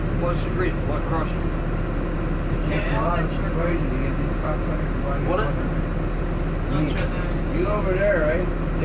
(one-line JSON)
{"title": "Montreal: Monkland to Sherbrooke (bus #19) - Monkland to Sherbrooke (bus #19)", "date": "2008-11-11 17:00:00", "description": "equipment used: Sansa e200 w/ Rockbox\nRiding the 17 bus south from CDN to NDG with some drunks from Laval and a few crotchety Jamaican ladies", "latitude": "45.48", "longitude": "-73.62", "altitude": "73", "timezone": "America/Montreal"}